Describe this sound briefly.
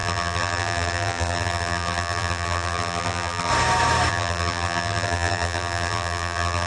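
Atomstack A10 Pro diode laser engraver at work while engraving a tile.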